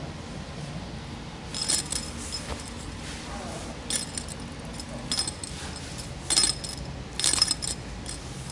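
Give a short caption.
A Yorkshire terrier's metal collar tag jingling and clinking in short bursts as the dog moves about, over a steady low hum.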